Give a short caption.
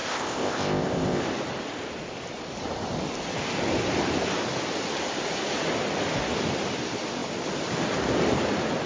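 Sea waves breaking on the shore.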